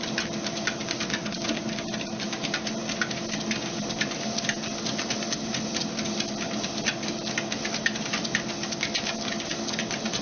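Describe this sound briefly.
ProForm treadmill running with two corgis walking on it: a steady motor whine under a fast, irregular patter of clicks from their paws on the belt.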